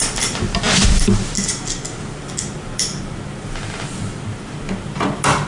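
Small metallic clicks and ticks of a screwdriver and screws as a motherboard is screwed down into a metal computer case, with a dull knock about a second in and a louder sharp knock near the end.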